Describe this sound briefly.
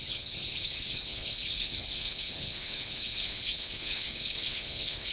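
High-pitched chorus of insects from the rainforest.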